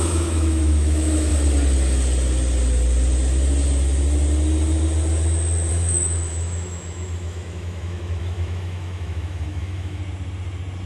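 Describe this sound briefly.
Diesel dump truck engine working hard on a steep climb close by.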